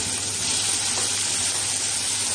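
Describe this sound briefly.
Sliced onions and tomato wedges sizzling in hot oil in a nonstick kadai while being stirred with a wooden spatula.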